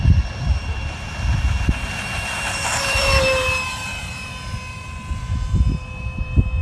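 Electric ducted fan of an RC F-18 jet running at high throttle: a steady high-pitched whine with several tones, swelling to its loudest about three seconds in, where the pitch dips a little, then holding steady. Irregular low thumps sound under it.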